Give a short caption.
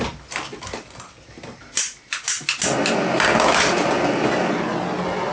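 Light metal clicks and knocks.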